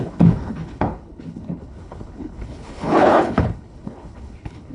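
Hard plastic carrying case of a hammer drill being handled and its lid opened: a few sharp knocks and clicks in the first second, then a brief scraping rub about three seconds in.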